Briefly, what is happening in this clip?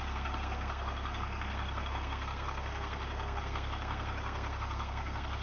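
Daewoo Novus truck's six-cylinder diesel engine idling steadily while blowing white exhaust smoke.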